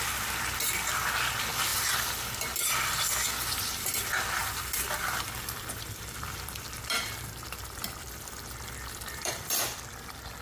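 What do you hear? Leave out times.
Chicken curry frying in a stainless steel kadai, sizzling while a metal spatula stirs it, with sharp clicks and scrapes of the spatula against the pan.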